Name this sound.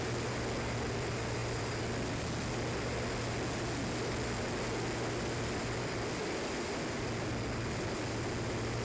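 model aircraft motor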